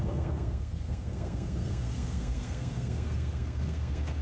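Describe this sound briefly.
Freight locomotive running light, heard from inside its cab: a steady low rumble of the running gear on the rails.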